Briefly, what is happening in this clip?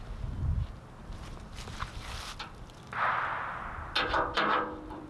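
A tow strap being handled and hooked up by hand.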